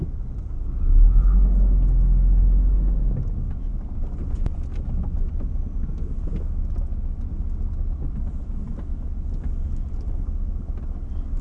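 Chevrolet ZR2 off-road truck crawling over a rock pile, heard from inside the cab: the engine runs low and steady, surging louder for a couple of seconds about a second in. Scattered short knocks and clatter come through the body as it moves over the rocks.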